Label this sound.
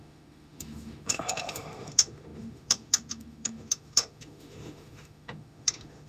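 metal parts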